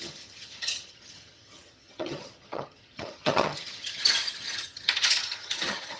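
Handling noise: irregular light clinks, knocks and scrapes, one about half a second in and then a busy run of them through the middle and latter part.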